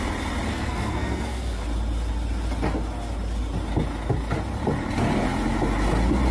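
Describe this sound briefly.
Loaded log truck's engine running steadily as it crawls across a wooden log bridge.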